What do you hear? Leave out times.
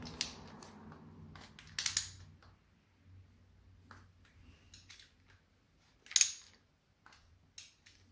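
Sharp metallic clicks and clinks of hand tools (a ratchet screwdriver and a small thumbwheel ratchet) working the steel bolts of a motorcycle engine's side cover.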